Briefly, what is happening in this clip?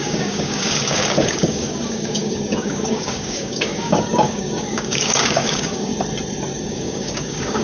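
Water being poured into a cooking pot over cut plantain and meat, a steady pour with a few light knocks.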